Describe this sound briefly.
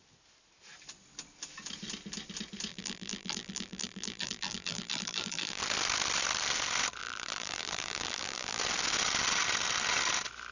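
A turning tool rough-cutting a large, irregular log of green wood spinning on a lathe.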